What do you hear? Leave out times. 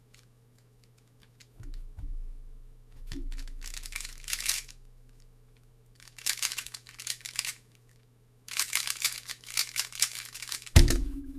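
Square-1 puzzle being turned fast in a speed solve: rapid plastic clicking and clattering of the layers turning and slicing, in three bursts.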